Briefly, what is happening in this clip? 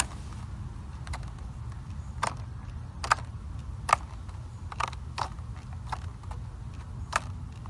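Fingers pressing and poking into clear blue slime, making sharp clicks and pops at irregular intervals, over a low steady hum.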